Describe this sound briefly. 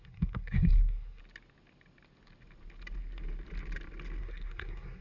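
A drift trike rolls on wet asphalt, with a steady rumbling hiss of wheels on the road and wind on the camera microphone.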